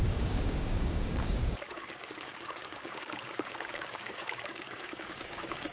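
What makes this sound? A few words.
kingfisher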